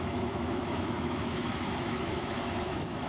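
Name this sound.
jet engine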